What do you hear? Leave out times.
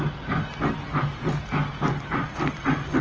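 Steam locomotive chuffing.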